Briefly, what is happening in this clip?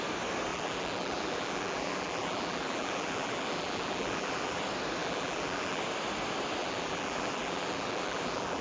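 Steady rushing of river water pouring over a low-head dam.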